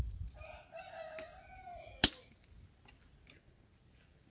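A rooster crowing once, a single pitched crow of about a second and a half that falls slightly at its end. Just as it ends, a single sharp knock, the loudest sound here, is followed by a few faint scattered clicks.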